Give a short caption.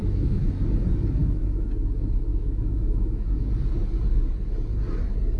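Renault Kwid 800's three-cylinder petrol engine and tyres heard from inside the cabin: a steady low rumble while cruising at about 40 km/h.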